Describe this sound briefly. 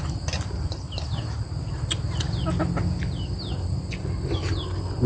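Chickens clucking in the background, with scattered small clicks and taps from eating by hand off a banana leaf. One short, louder call stands out late on.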